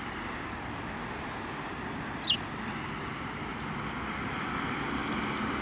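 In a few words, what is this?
sparrow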